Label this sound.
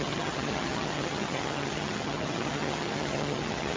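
weir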